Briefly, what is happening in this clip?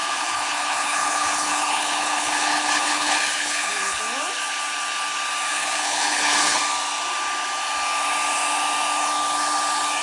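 Handheld hair dryer running steadily, a constant motor whine over the rush of blown air, drying a coat of chalk paint on a wooden tray.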